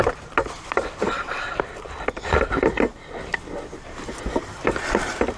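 Footsteps crunching through dry leaves, twigs and debris, with irregular cracks and snaps of breaking sticks.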